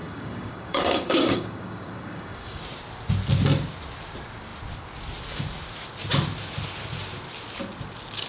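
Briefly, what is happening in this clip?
Kitchen handling sounds.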